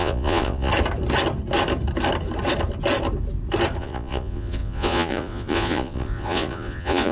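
A hand socket ratchet clicking steadily, about four clicks a second, as it runs the engine's motor mount bolts down through the mower deck.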